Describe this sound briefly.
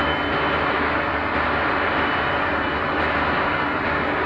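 Heavy rotator tow truck's diesel engine running steadily to power the boom and winch as it lifts a car.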